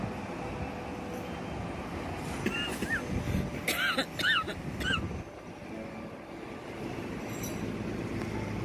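Steady rumble of expressway traffic heard from high above, with a few short high chirps around the middle.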